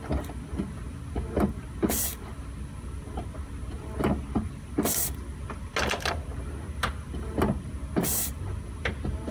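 Workshop sounds: scattered sharp clicks and knocks over a steady low hum, with a short hiss about every three seconds.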